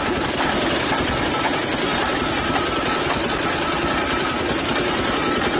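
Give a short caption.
Motor-driven sugarcane juice crusher running steadily, its gear train and steel rollers droning as cane stalks and ice are crushed between them.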